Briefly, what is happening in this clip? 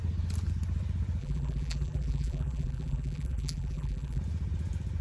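A small engine running steadily, with scattered light clicks.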